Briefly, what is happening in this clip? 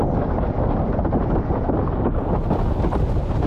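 Heavy wind buffeting on the microphone of a GoPro Hero 10 on a windsurf rig, over the rush and hiss of water as a Starboard iSonic 77 slalom board planes across chop.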